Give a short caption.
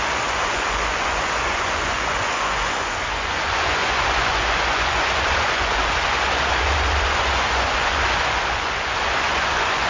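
Spring-tide water overtopping the riverbank and rushing across grass.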